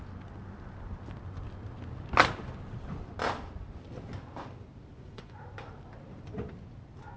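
Metal hand dolly loaded with a rolled-up bounce house, rolling and clanking as it is pushed onto a trailer: a few sharp knocks, the loudest about two seconds in, then a second about a second later and fainter ones after.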